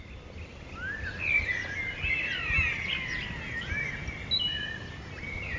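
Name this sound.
bird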